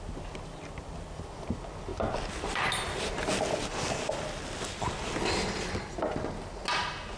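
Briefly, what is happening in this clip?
Knocks, clanks and rattles of a Creality CR-6 SE 3D printer's metal gantry frame being handled and set into place on its base.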